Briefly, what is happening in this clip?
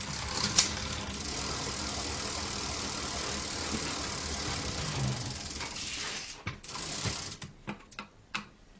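Bicycle drivetrain turning in a repair stand: the chain runs steadily over the rear sprockets and derailleur, with a handful of sharp clicks along the way.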